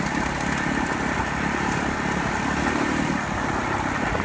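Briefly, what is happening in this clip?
Quad bike (ATV) engine running steadily while riding along a gravel trail, with a few sharp knocks from the rough ground.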